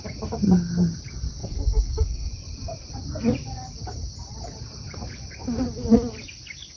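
Steady high-pitched chorus of insects, with a few faint, brief vocal sounds about half a second in and again near the end.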